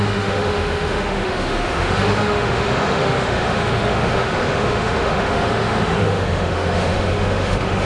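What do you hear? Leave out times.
Volvo B9TL double-decker bus under way, its six-cylinder diesel engine running with notes that shift as it changes gear.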